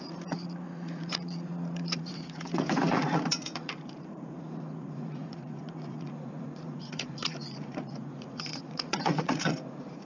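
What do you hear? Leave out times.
Hand tools and metal and plastic parts clinking, rattling and knocking as the projection tube and lens assemblies of a rear-projection TV are pried and pulled apart: irregular sharp knocks and clicks.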